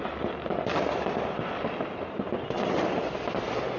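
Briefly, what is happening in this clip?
Many fireworks going off at once across a town: a dense, continuous stream of pops, cracks and crackling.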